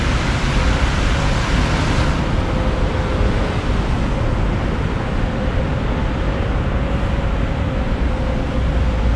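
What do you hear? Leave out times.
Rainy city traffic: a steady hiss of rain and tyres on wet asphalt.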